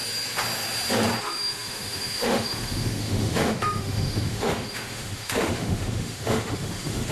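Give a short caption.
Steam locomotive moving slowly at close range.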